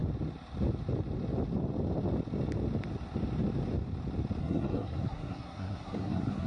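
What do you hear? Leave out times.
Vehicle engines idling in traffic stopped beside the elephant, a large bus among them.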